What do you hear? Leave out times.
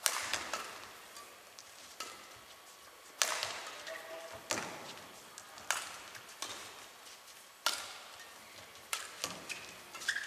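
Badminton rackets striking a shuttlecock back and forth in a doubles rally.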